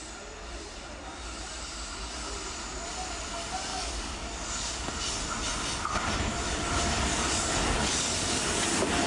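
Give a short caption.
Electric-hauled express passenger train (WAP-7 locomotive and coaches) approaching and passing at speed.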